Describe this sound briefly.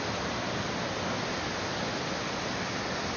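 Velo de Novia waterfall, a tall cascade, with its falling water rushing in a steady, unbroken roar.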